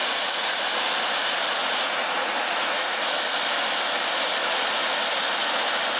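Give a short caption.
Twin turboprop engines of a Dornier Do 228 running on the ground, a loud, steady rushing noise with no change in level.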